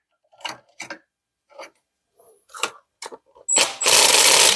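Light metallic clicks and clinks of a socket and bolts being handled, then near the end about a second and a half of a Milwaukee 18V cordless impact driver hammering, backing out an intake manifold bolt.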